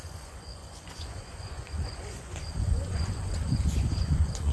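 Wind buffeting the microphone at an open shoreline, a low uneven rumble that grows stronger about two and a half seconds in.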